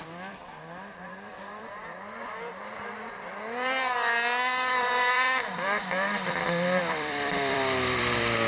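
Snowmobile engine revving in repeated surges as the sled ploughs through deep powder, growing louder as it approaches. About three and a half seconds in it holds a high rev, then drops off sharply and winds down in pitch as the sled closes in.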